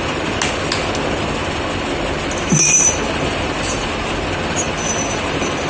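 Small metal clinks and taps: two sharp clicks about half a second in, then a louder clink with a brief high ring about two and a half seconds in, and a fainter ring about four and a half seconds in, over a steady background hiss.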